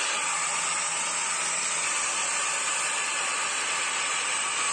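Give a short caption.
Handheld electric angle grinder running steadily with an abrasive disc pressed against a billhook's steel blade, a continuous high whine with grinding hiss as the edge is ground and polished.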